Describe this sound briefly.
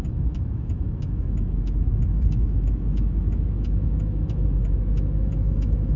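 Steady low rumble of tyres and engine heard from inside a moving vehicle's cabin at cruising speed.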